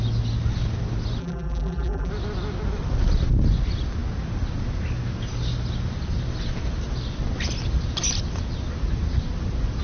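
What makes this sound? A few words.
sparrow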